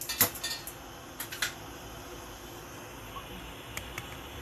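Light kitchenware clatter: one sharp clink about half a second in and two lighter clicks a second later, over a steady low hum.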